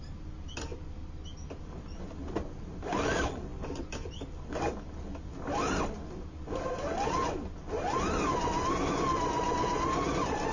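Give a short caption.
Husqvarna Viking sewing machine stitching a seam. There are a few short starts with clicks.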